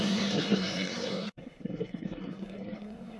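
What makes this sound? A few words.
quad bike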